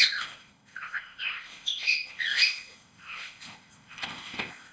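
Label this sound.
cockatiel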